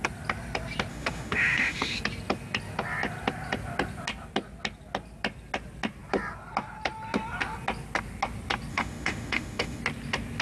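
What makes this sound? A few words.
dough patting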